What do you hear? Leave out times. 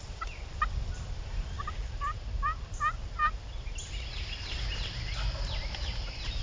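Wild turkeys gobbling several times, each gobble a quick run of short notes.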